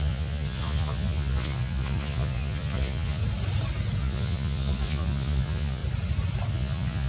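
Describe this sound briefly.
Steady high-pitched insect chorus, crickets or cicadas trilling without a break, over a low steady rumble.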